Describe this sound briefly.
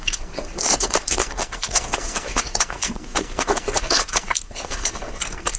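Close-miked eating sounds: fast, wet chewing and lip smacking in a dense run of clicks.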